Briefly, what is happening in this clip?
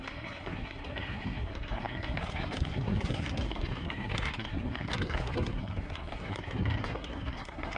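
Trek Remedy 9 mountain bike ridden fast over a rocky, gravelly trail: tyres crunching over loose stones, with rattles and knocks from the bike over bumps. Wind rumbles on the camera microphone throughout.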